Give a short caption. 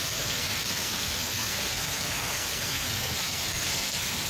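Low-flow waterfall: a thin stream of water falling down a rock face and splashing onto the rock ledges and the pool below, with a steady, even hiss.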